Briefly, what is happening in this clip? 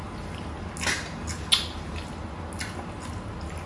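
Close-up eating sounds: wet chewing and lip smacks, with a few sharp clinks of a metal spoon against ceramic plates.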